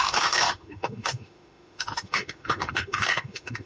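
Plastic packaging of a Mini Brands surprise ball crinkled and unwrapped by hand: a loud crinkle in the first second, then a run of short crackles and clicks.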